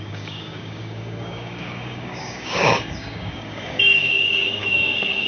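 Road traffic: a low engine hum, a short whoosh about two and a half seconds in, then a vehicle horn held steadily from about three and a half seconds in.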